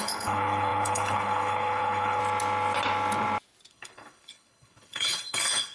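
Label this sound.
drill press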